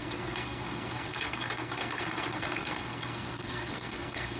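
Diced chicken pieces sizzling and crackling as they are laid into a hot oiled frying pan. The crackle is strongest from just over a second in to about three seconds. A steady low hum runs underneath.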